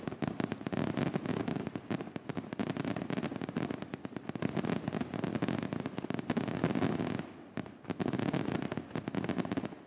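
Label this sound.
fireworks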